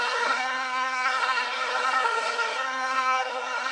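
A crowd blowing many horns at once: several long, steady notes at different pitches overlap, and some drop out or change about two and a half seconds in.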